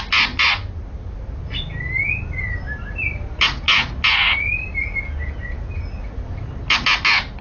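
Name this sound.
shama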